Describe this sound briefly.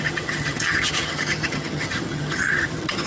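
Small metal spatula scraping pressed makeup powder out of a compact in irregular short scratches, with a few sharp clicks.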